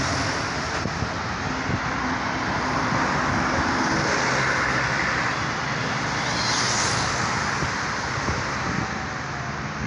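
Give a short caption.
Road traffic: cars passing by one after another on an open road, each swelling and fading as it goes past.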